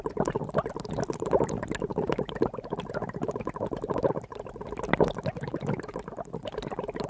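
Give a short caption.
Water at a rolling boil, bubbling continuously and unevenly, swelling and easing.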